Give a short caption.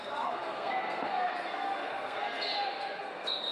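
Wrestling shoes squeaking on the mat in short, high chirps several times as two wrestlers move and hand-fight on their feet, with a few sharp slaps and voices calling out in the hall.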